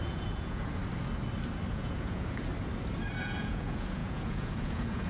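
Steady low rumble of vehicle noise, with a brief faint higher tone about three seconds in.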